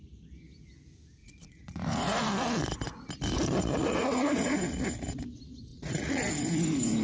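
A tent window's zipper being pulled open by hand in two long pulls: the first starts about one and a half seconds in and the second about five and a half seconds in.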